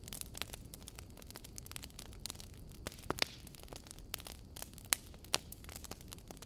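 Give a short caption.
Crackling fire.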